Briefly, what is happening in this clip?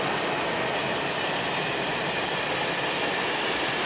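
Freight train of open coal gondola wagons rolling past close by: a steady, loud rumble and clatter of steel wheels on the rails.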